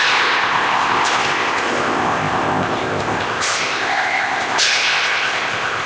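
Ice hockey play in an indoor rink: a steady wash of skate and arena noise, broken about three times by sharp knocks of stick and puck, with faint distant voices.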